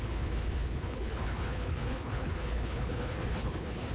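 Honey bees buzzing around a hive in a steady, faintly wavering hum.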